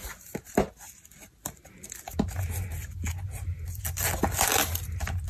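Plastic shrink wrap being torn and crinkled off a hardcover mediabook by hand: irregular crackles and rips, the loudest near the end. A low steady hum comes in about halfway through.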